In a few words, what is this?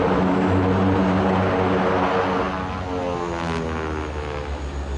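propeller plane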